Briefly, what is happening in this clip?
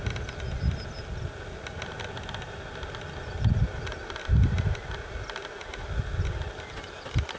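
Outdoor field ambience: insects buzzing, a few faint short bird chirps, and low gusts of wind on the microphone coming and going, with scattered light clicks.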